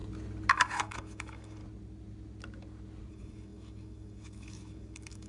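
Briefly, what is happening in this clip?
Small plastic craft beads and sequins poured out of little toy containers, rattling in short scattered bursts.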